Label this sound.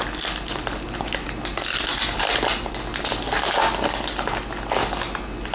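card pack wrapper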